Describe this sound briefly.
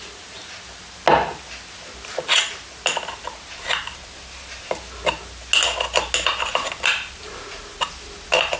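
Metallic clicks and clinks of an open-end spanner fitting onto and turning a small brass hex fitting on an aluminium coffee pot, with handling knocks of the pot.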